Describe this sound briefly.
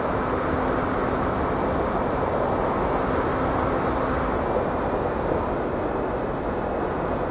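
Onboard audio from a flying RC delta wing in flight: a steady rush of wind over the airframe and microphone, with the fainter hum of its Emax 1200kv brushless motor and propeller, which shifts up and down in pitch now and then.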